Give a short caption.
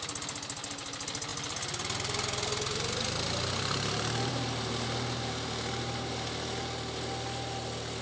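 Mahindra 275 DI SP Plus tractor's three-cylinder diesel engine running under load while puddling a flooded paddy field.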